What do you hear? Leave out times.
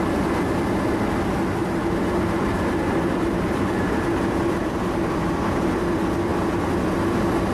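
Paint booth ventilation fans running: a loud, steady drone with a constant hum through it.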